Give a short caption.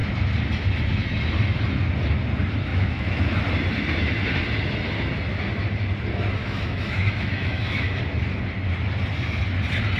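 Norfolk Southern double-stack container freight train rolling past close by, a steady low rumble of wheels on the rails.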